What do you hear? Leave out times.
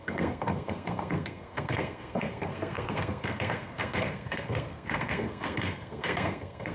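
Irregular metallic clicks and clanks as a scooter's centrifugal clutch and driven pulley are fitted together by hand.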